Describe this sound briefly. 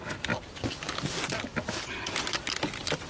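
Scattered clicks, knocks and rustling of a yo-yo fishing reel and its line being handled at the side of a small boat.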